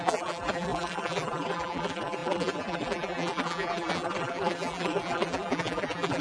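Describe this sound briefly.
Fireworks display going off: a dense, continuous barrage of pops, bangs and crackle.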